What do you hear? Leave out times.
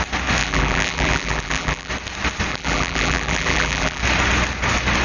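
MIG welding arc burning on steel: a continuous crackle with no breaks.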